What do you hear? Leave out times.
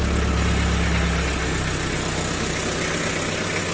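Toyota Land Cruiser BJ40's four-cylinder diesel engine idling steadily.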